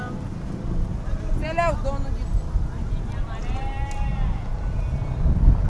Cachoeira, BA, Brasil - Caminhada pela Antonio Carlos Magalhães
Caminhada a partir da Rua da Feira, até o Cahl. Trabalho realizado para a Disciplina de sonorização I, Marina Mapurunga, UFRB.
Anna Paiva
Bahia, Brazil, 28 March 2014